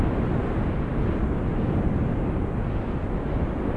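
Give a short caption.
Wind blowing steadily, an even low rushing noise with no gusts or breaks.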